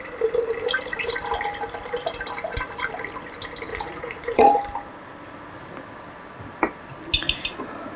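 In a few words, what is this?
pressure cooker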